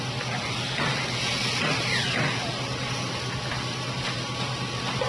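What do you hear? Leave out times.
Factory-floor machinery noise, a steady hum and hiss.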